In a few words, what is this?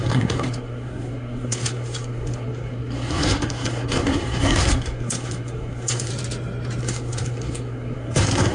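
plastic sprues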